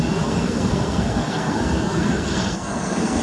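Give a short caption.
Jet engines of an Airbus A320neo (CFM LEAP-1A turbofans) running on the runway: a steady, low-pitched noise without clear tones.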